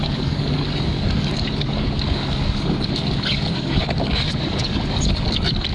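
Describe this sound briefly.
A dog barking in the background, under the steady rush of wind and water around a small sailing dinghy.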